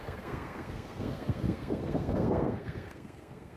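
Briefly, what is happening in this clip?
Street ambience: vehicles passing on the road and people's voices, swelling louder a couple of times as traffic goes by.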